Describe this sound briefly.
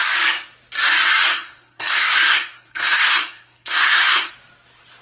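Gloved hand rubbing a cloth back and forth over a mortar-finished tabletop while working in the top coat.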